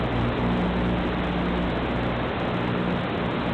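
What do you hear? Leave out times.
Steady static hiss with a low, unchanging electrical buzz: the empty audio channel of an analog FPV video link, recorded by the goggles' DVR, rather than any motor sound.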